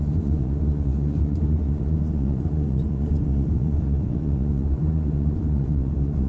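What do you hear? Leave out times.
Airbus A330 cabin noise on the takeoff roll and climb-out: the Rolls-Royce Trent 700 engines at takeoff thrust make a loud, steady low rumble, heard from inside the cabin.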